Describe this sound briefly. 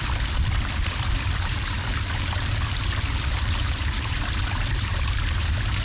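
Small cascade of water pouring steadily onto sand: a continuous splashing trickle with a low rumble underneath.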